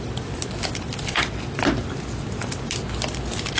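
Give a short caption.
Trading cards and clear rigid plastic card holders (top loaders) handled on a table: irregular sharp plastic clicks and taps as cards are slid in and set down, with light rustling between them.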